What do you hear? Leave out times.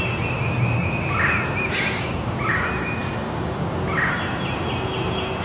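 Spring forest ambience: birds sing long, high trills one after another, overlapping, over a low, steady rumble of wind.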